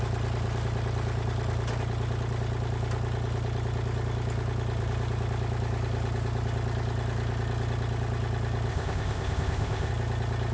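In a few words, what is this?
tractor engine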